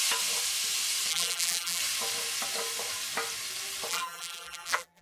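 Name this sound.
sizzling oil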